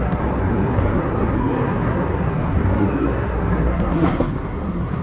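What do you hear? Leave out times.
Road traffic going by.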